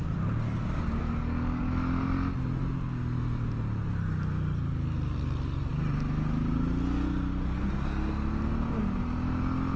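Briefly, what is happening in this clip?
Suzuki Intruder motorcycle's engine running under way, with wind noise over the helmet microphone.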